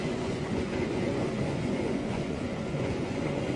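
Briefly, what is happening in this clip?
A KAI diesel locomotive and its passenger train pass close by at speed in heavy rain, with no sign of wheel slip.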